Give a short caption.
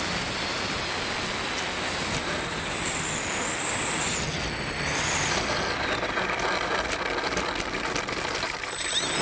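Electric motor and propeller of an FMS Super EZ radio-controlled trainer plane in flight, heard from a camera on the plane under heavy wind rush over the microphone. A high motor whine rises and falls with the throttle.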